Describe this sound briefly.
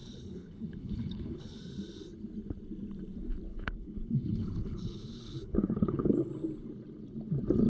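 Scuba diver breathing through a regulator underwater.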